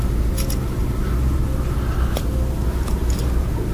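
A steady low rumble with a few faint, soft clicks and rustles from handling a bass at the water's edge.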